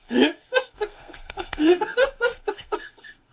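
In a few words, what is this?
laughter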